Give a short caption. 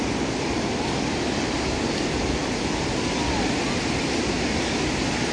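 Surf breaking and washing up a sandy beach: a steady rush with no let-up, with wind buffeting the microphone.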